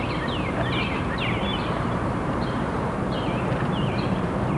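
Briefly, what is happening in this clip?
Several birds chirping and singing at once, many short quick downward-sliding notes throughout, over a low steady rumble.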